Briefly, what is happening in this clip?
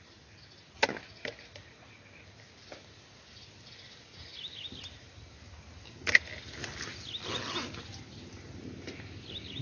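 Swamp-side insects.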